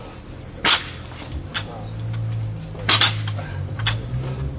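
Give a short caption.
Barbells loaded with rubber bumper plates hitting a concrete floor during repeated power snatches.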